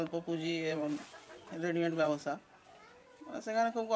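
A young man's voice speaking in three short phrases separated by brief pauses.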